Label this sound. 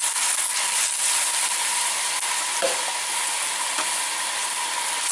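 wok cooking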